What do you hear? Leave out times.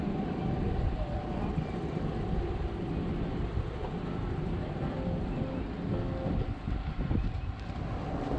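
Background ambience of people talking and a vehicle engine running steadily, with some wind on the microphone.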